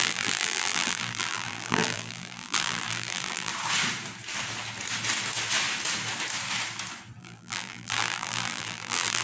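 Baking paper crinkling and rustling as it is handled, folded and pressed into a metal baking tray, with a brief lull near the end.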